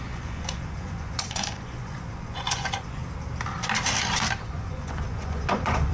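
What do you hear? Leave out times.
Irregular small plastic clicks and taps as a phone's black plastic midframe is unclipped and lifted off and parts and tools are set down on the bench.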